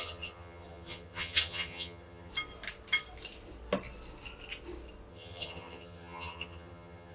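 Pan-fried dried red chilies being crumbled by hand in a ceramic bowl: a faint run of crisp, dry crackles, thickest in the first half and thinning out later.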